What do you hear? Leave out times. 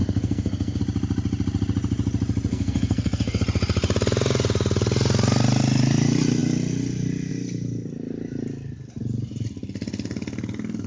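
Small dual-sport motorcycle engine idling with an even, rapid putter just after starting.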